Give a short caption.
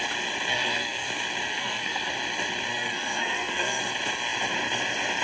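Nine-band Transglobe radio on shortwave: faint hiss with a few sharp clicks from its controls.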